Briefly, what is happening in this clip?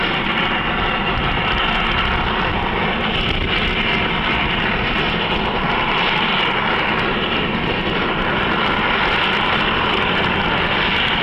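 Heavy railway snow-clearing machine running with a steady, unbroken engine drone.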